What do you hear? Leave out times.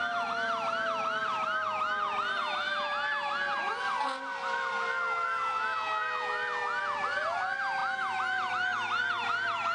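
Several fire engine sirens sounding together as the trucks pass in procession.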